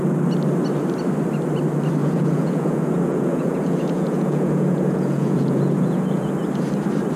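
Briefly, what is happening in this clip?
Steady, distant engine drone over a constant outdoor noise.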